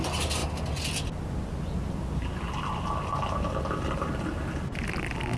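Tea being poured from a brass teapot into a drinking glass: a thin stream of liquid trickling and filling the glass.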